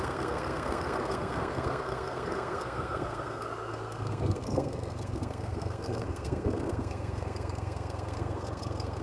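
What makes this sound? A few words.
motorcycle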